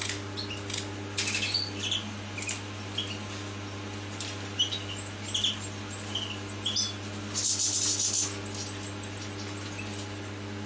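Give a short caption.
Finch nestlings cheeping in short, high begging calls while an adult finch tends them at the nest.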